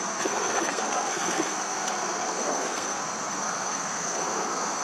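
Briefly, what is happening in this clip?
Insects trilling steadily in one unbroken high-pitched tone over a constant background hiss.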